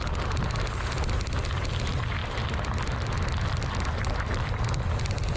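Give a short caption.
Mountain bike riding over a dirt trail, recorded from the handlebar: tyres crunching over gravel and leaf litter with a dense patter of rapid small clicks and rattles, over a steady low rumble of wind and trail bumps.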